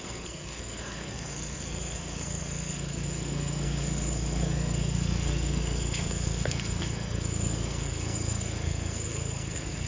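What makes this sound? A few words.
insect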